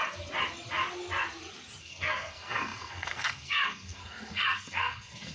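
A dog barking over and over, about a dozen quick barks at two to three a second, with a short break about a second in and another near the end.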